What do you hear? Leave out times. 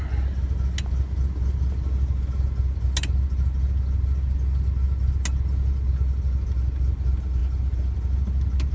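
1969.5 Dodge Super Bee's 440 Six Pack big-block V8 idling with a steady low rumble.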